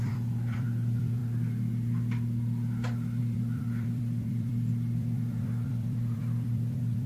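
A steady low electrical hum, with a couple of faint clicks about two and three seconds in.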